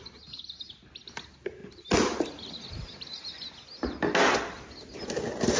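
Baby chicks peeping faintly in their mail-order shipping box, with two sharp snaps about two and four seconds in as the strap is cut and the box is opened.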